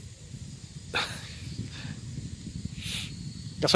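A pause in a man's speech: two short breathy hisses, about a second in and about three seconds in, over a steady low rumble, with his voice starting again at the very end.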